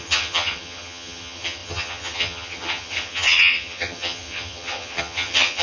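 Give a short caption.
A dog's claws ticking and tapping irregularly on a bare wooden floor as it moves about.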